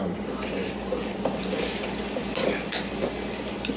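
Licking and slurping cake batter off a metal electric-mixer beater, with two sharp clicks a little past halfway, less than half a second apart.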